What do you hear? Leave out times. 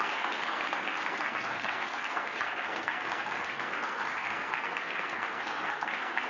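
A seated audience of a few dozen people applauding steadily at the close of a talk.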